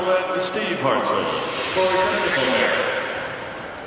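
A TV commentator laughing in breathy chuckles over steady arena background noise.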